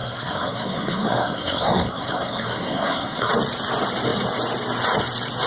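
A sponge soaked in thick pine-cleaner suds squeezed by a gloved hand: five wet squelches, the last and loudest near the end, over a steady crackling fizz of foam.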